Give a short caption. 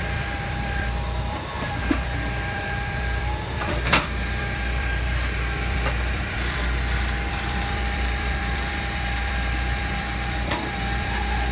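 Hitachi hydraulic excavator working, its diesel engine running steadily under load with a steady high whine over it while it digs soil. A few sharp knocks stand out.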